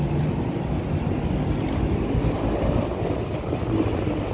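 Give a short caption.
Steady street traffic rumble with wind on the microphone.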